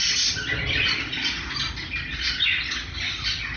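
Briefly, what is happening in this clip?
Pacific parrotlet chattering in raspy bouts of chirps and squawks, with a few sharp clicks mixed in.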